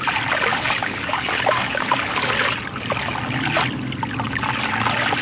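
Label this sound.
sand crumbling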